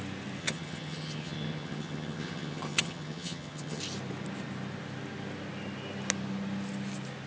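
A motor runs with a steady low hum throughout, with three faint sharp clicks spread through it.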